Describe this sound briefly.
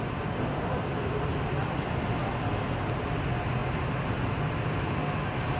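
PESA 620M diesel railcar pulling into the station: a steady engine hum with wheel and rail noise, growing gradually louder as it approaches.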